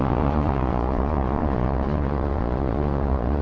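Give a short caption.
Car driving fast on an expressway, picked up by a camera mounted on its body: a steady wash of wind and tyre noise, with the engine note drifting up and down as the car speeds up and eases off.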